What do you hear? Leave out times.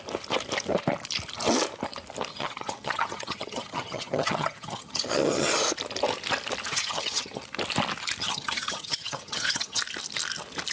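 Close-miked wet eating: slurping wide flat noodles out of broth and chewing them.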